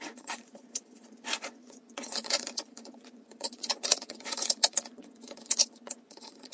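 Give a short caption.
Hard plastic parts of a 3D-printed RC tank being handled and fitted together: quiet, irregular clicks, taps and scratches.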